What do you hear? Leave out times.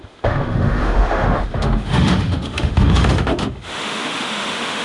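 A small woodland stream cascading over rock ledges.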